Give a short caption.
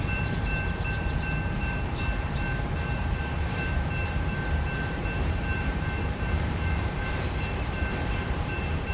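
Intermodal freight train of trailer-carrying flatcars rolling through a grade crossing, with a steady rumble and rattle of wheels on rail.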